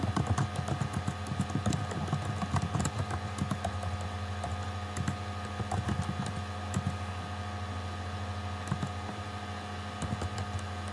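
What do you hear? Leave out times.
Typing on a computer keyboard.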